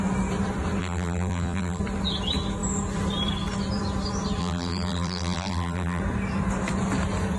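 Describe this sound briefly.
Honeybees buzzing, a faint steady low hum that runs on evenly.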